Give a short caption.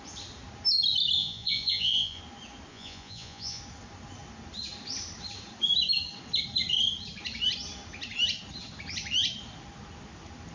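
Male narcissus flycatcher singing.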